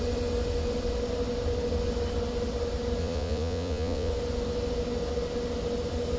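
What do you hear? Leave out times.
Indian Railways passenger coach rolling slowly into a station, heard from the open doorway: a steady low rumble of wheels on rail with a steady hum.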